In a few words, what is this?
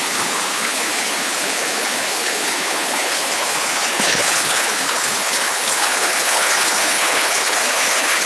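stream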